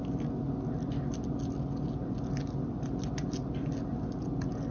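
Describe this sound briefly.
Damp grated soap shavings crackling faintly as hands squeeze and press them tightly into a ball: scattered small clicks and crunches over a steady low hum.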